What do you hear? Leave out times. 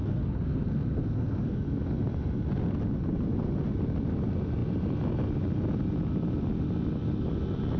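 Honda 160 motorcycle's single-cylinder engine running flat out in fifth gear at about 142 km/h, up against the rev limiter, under heavy wind noise on the camera microphone.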